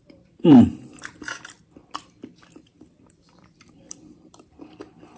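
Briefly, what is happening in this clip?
A person chewing a spoonful of soft, shredded beef stew, with many small wet mouth clicks.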